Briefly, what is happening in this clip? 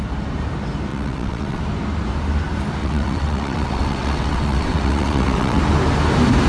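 Train approaching.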